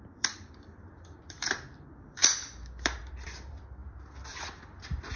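Colt AR-15-style 9mm carbine being handled and readied to fire: several sharp metallic clacks, the loudest about two and a half seconds in.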